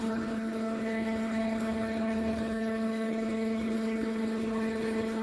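Hydraulic power unit of an aluminium scrap baler running: the electric motor and hydraulic pump give a steady hum at one fixed pitch.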